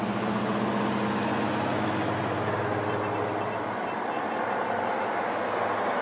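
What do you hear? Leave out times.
A convoy of heavy army trucks driving past, engines running with a steady low drone and tyre and road noise.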